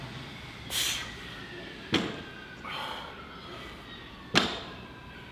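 A loaded barbell touching down on the gym floor between deadlift reps in a warm-up set: two sharp thuds of the plates about two and a half seconds apart.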